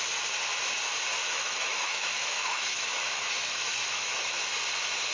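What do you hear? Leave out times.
Gas cutting torch hissing steadily as it cuts through a rusty steel truck frame rail, with a steady low hum underneath.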